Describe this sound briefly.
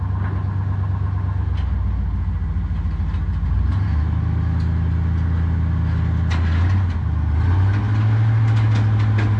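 1974 Chevy pickup's engine, running on gasoline through a Quadrajet carburetor, idling steadily.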